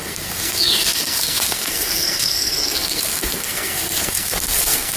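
A bird calling: a short high note falling in pitch, then a high buzzy trill lasting about a second, with another trill near the end. Faint ticks and scrapes from a dull knife working a salmon underneath.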